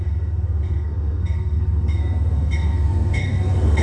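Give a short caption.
Amtrak passenger train led by a GE Genesis diesel locomotive approaching: a low rumble that grows steadily louder.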